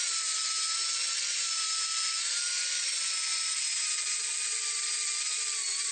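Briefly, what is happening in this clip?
Angle grinder with an 80-grit sanding disc running against a steel axe head, grinding off rust: a steady high whine over a grinding hiss.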